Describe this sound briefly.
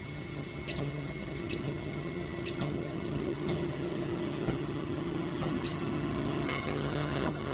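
Narrow-gauge battery-electric locomotive running slowly on 2 ft gauge track: a steady electric motor whine with wheel clicks over the rail joints, growing louder as it comes close.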